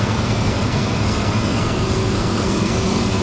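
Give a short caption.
Heavy farm machine engine running steadily with a constant low drone.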